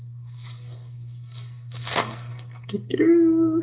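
Soft rustling and crinkling of a quilted fabric project folder with clear vinyl pockets being handled and opened, with a sharper crinkle about two seconds in. A steady low hum runs underneath.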